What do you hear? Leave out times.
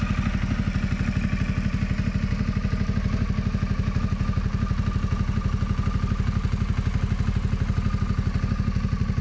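Harley-Davidson Pan America Special's Revolution Max 1250 V-twin idling steadily through a Screaming Eagle exhaust muffler.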